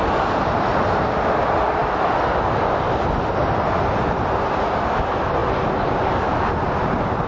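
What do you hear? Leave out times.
Steady motorway traffic noise: lorries and cars passing at speed, their tyres and diesel engines blending into one continuous rush.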